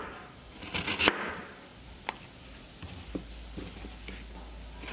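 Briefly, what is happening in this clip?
Kitchen knife cutting through pieces of banana stem and striking a plastic cutting board.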